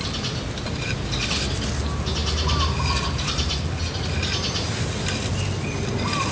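Birds calling in short, repeated chirps and trills over a steady low background rumble.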